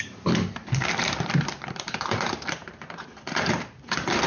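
Plastic packaging rustling, with quick irregular clicks and taps, as RC crawler wheels are unpacked and handled.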